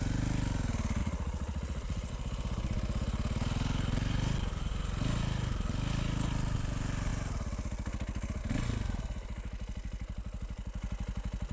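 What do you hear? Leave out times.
Dirt bike engine running hard, its note rising and falling again and again as the throttle opens and closes on a rocky hill climb.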